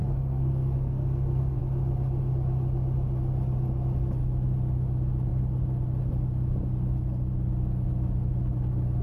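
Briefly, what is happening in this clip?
Engine and road noise of a car cruising, heard from inside the cabin.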